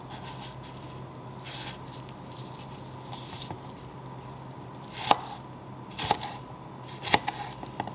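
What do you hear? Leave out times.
Chef's knife striking a wooden cutting board.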